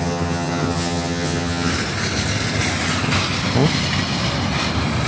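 Steady rumble of road traffic and outdoor ambience, with a brief rising tone about three and a half seconds in.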